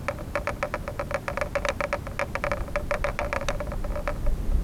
geesow: salveymühle - the city, the country & me: fence
stormy evening, fence rattling in the wind
the city, the country & me: january 3, 2014